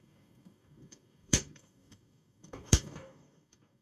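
Two sharp knocks about a second and a half apart, the second followed by a brief rattling ring.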